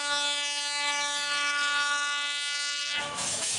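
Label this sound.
train horn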